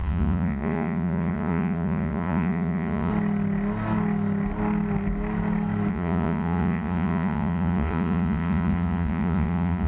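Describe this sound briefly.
Race boat's engine running hard at a steady high pitch, heard from the onboard camera.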